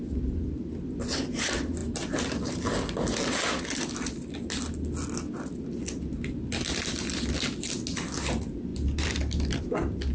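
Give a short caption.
Foil trading-card pack wrapper being torn open and crinkled by hand: irregular crackling rustles throughout, with a few sharper tears.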